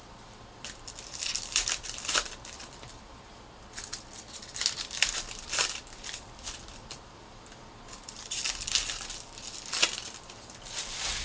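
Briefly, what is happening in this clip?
2023 Bowman Chrome University football card packs being torn open one after another.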